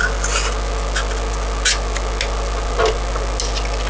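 Light clicks and taps of an 18650 lithium-ion cell and an aluminium power-bank tube being handled and fitted together, a handful of separate clicks with the loudest about two and three seconds in.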